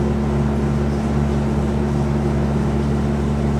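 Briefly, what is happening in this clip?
A steady low hum of several constant tones over an even haze of background noise, unchanging throughout.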